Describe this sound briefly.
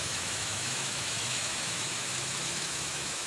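Heavy rain pouring steadily, a constant hiss on the road and foliage.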